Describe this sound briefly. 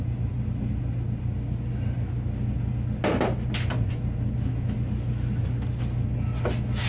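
Scattered clinks and knocks of metal hand tools and bolts being handled and set down on a snowmobile's tunnel.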